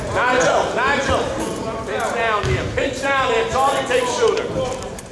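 Voices of people calling out in a gymnasium, coming and going in short phrases.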